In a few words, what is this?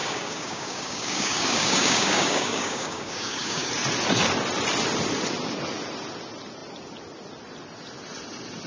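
ocean waves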